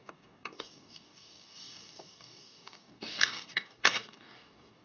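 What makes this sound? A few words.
soldering iron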